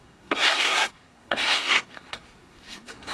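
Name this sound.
file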